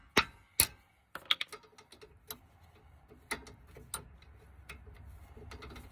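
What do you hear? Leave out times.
Wrench and hand tools working a rear brake caliper bolt: a quick run of about nine sharp metallic clicks, evenly spaced and fading.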